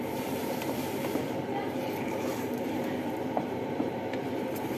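Glutinous rice simmering in coconut milk in a metal pot, nearly cooked, while a wooden spoon stirs and scrapes through it: a steady rumbling noise with a few light knocks of the spoon.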